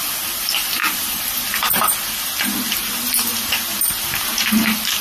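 Scattered light clicks and taps of utensils on a kadai while spice powders go into onions frying in oil, over a faint steady hum.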